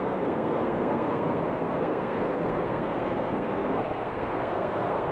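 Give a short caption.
A heavy torrent of foaming water rushing and churning as a loud, steady noise.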